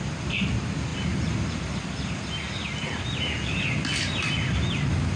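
A metal spoon scooping boiled rice into an aluminium biryani pot, with a couple of sharp clinks against the pot about two-thirds of the way in, over a steady low rumble. A series of short falling bird chirps runs through the middle.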